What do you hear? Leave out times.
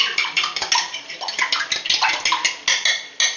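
Fork beating eggs, milk and oil in a glass bowl.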